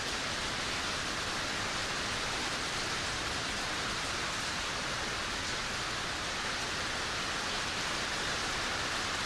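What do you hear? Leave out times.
Steady rain falling, an even hiss.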